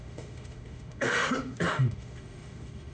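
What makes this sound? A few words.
cough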